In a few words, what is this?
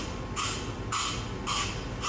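spiralizer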